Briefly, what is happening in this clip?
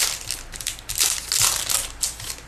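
Wrapper of a 2020 Topps Heritage baseball card pack being torn open and crinkled by hand, in several irregular bursts of crackling.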